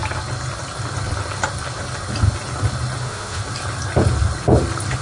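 Minced meat in a terracotta pot bubbling steadily as its water boils off, while whisked yogurt is added. Two knocks come a little after four seconds in.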